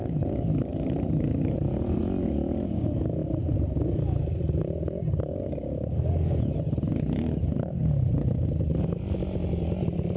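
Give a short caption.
Trail motorcycle's engine running loud and revving up and down over rough ground, with rattling from the bike.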